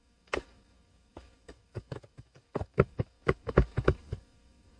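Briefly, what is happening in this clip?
Computer keyboard typing.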